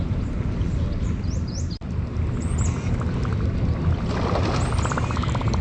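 Birds chirping now and then over a steady low rumble. In the second half there is a fast, even run of ticks lasting about two seconds.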